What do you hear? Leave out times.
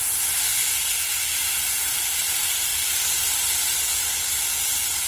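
Slices of pork belly and kimchi sizzling steadily in a black griddle pan over a camping gas burner.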